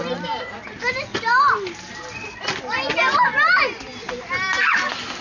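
Young children squealing and calling out excitedly, with several high rising shrieks; the loudest comes about four and a half seconds in.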